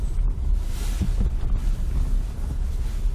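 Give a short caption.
Low, steady cabin rumble inside a 2011 Chevrolet Volt as it pulls away and drives slowly on battery power, with a couple of light clicks.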